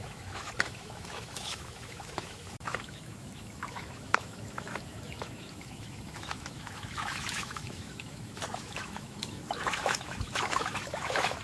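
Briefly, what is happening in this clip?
Muddy water trickling and splashing in a shallow ditch, while a long-handled digging tool scrapes and scoops through wet mud, making several splashy surges and scattered sharp knocks.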